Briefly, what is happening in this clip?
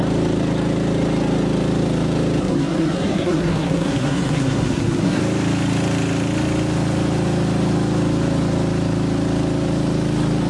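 Single-cylinder petrol engine of a 7.5 hp long-tail boat outboard (170FD, 208 cc) running steadily at an even speed while driving the boat.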